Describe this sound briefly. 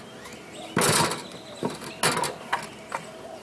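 Cordless circular saw cutting through a 2x4 rafter in three passes, a loud high whine that wavers as the blade goes through the wood. Between the passes the saw stops and there are a few knocks and clicks as the board and saw are handled.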